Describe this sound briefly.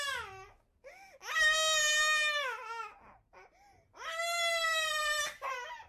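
A baby crying in long wails, about nine of them with short breaks for breath, each cry high-pitched and dropping in pitch as it trails off.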